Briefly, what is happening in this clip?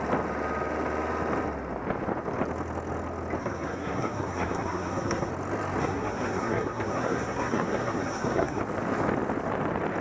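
Off-road buggy engine running steadily while driving over rough field ground, with wind on the microphone.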